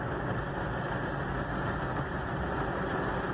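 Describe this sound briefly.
Automatic car wash running, heard from inside the car's cabin: a steady, loud rush of machinery with water spraying over the windshield and body.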